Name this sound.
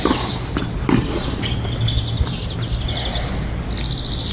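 birds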